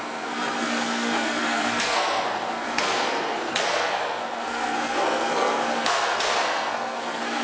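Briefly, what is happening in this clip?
Ruger Mini-14 semi-automatic rifle firing a slow, irregular string of about a dozen shots, each a sharp crack that echoes off the concrete walls of an indoor range lane.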